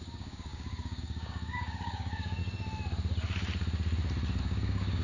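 A small engine running with a low, even pulse that grows steadily louder, as if drawing near. A few faint high chirps come over it midway.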